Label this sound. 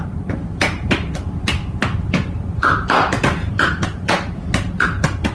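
hand clap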